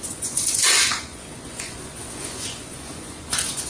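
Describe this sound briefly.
Fabric Christmas tree skirt rustling as it is unfolded and shaken out by hand: a few short rustles.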